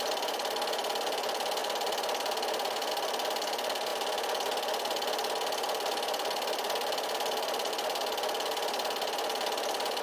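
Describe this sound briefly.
8mm film projector running: an even, unchanging mechanical noise from its motor and film-transport mechanism.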